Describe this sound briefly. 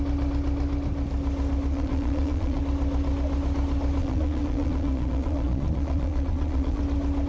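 Narrowboat's diesel engine running at a steady, even chug while the boat cruises.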